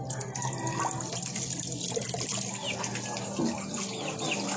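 Tap water running in a thin stream over a milkfish steak held in the hands and trickling into a metal basin below, as the blood is rinsed out of the fish.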